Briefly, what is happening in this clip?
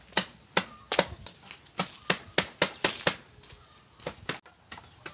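A rod rammed down again and again inside a long bamboo pole, punching through the nodes to hollow it out.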